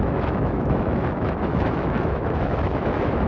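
Wind buffeting the microphone: a loud, steady rush with a deep rumble underneath.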